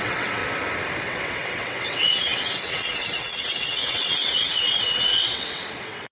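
Double-deck electric regional train rolling past at low speed, its steel wheels setting up a loud, shrill squeal of several high tones from about two seconds in. The sound cuts off suddenly near the end.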